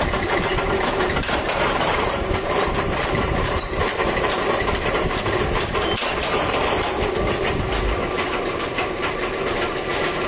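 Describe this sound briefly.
Workshop forming machine for U hooks running steadily, with many short metallic clanks as steel rods are shaped in its dies.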